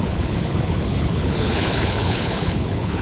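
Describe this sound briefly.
Steady low rumble of fire apparatus engines running.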